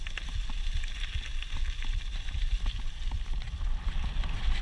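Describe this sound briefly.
Mountain bike rolling fast down a loose gravel track: wind buffets the action camera's microphone in a steady low rumble, over the crunch of tyres on stones and small rattles from the bike.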